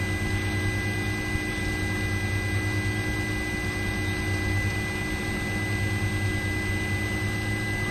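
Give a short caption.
Helicopter cabin noise: a steady low engine-and-rotor hum with several constant high whining tones, unchanging throughout.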